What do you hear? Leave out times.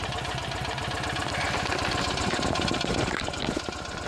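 A freshly rebuilt BSA A65 650 cc parallel-twin engine idling steadily while warm.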